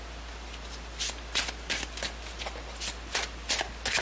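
Tarot cards being shuffled and handled off the table: a run of about a dozen irregular crisp snaps and flicks, starting about a second in.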